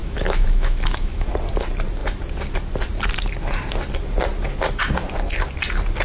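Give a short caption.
Close-miked eating of a soft crepe roll cake with whipped cream: chewing and wet mouth sounds, with many irregular small clicks and smacks throughout.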